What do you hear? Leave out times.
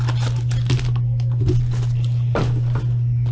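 A trading-card box and its foil-wrapped pack being torn open and handled.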